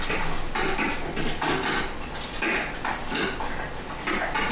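Dog eating from a stainless steel bowl: irregular light clinks and ticks of the metal bowl, about two a second.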